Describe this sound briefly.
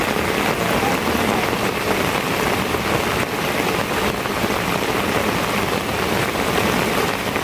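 Heavy rain falling steadily, a dense even hiss.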